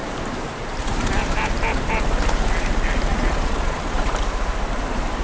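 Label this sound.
duck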